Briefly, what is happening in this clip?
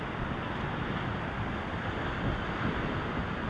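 Surf washing onto a sandy beach and breaking along a rock jetty, a steady rush of water, with wind buffeting the microphone.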